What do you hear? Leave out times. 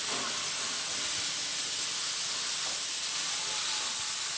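Steam locomotive hissing steam at a standstill.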